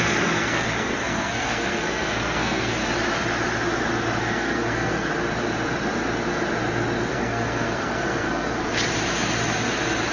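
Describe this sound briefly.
Steady mechanical hum of the pumping machinery drawing water up the pipes of a well, with a constant low drone under an even hiss.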